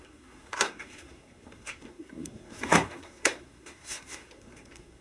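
Scattered plastic clicks and knocks from a Nerf Modulus Regulator's stock being handled and pulled at, about six in all, the loudest about three seconds in.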